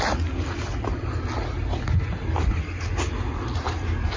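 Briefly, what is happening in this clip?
Footsteps through grass and the rustle of a handheld phone being carried, with a few sharper clicks, over a steady low rumble.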